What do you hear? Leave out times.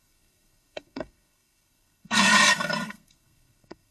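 Mixer tap being worked: a couple of short clicks.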